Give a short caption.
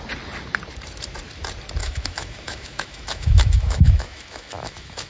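Hands handling gear.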